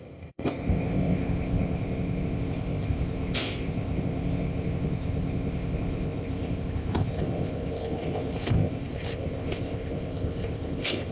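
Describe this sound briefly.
Hands squeezing and pressing slime, giving a series of sticky clicks and pops.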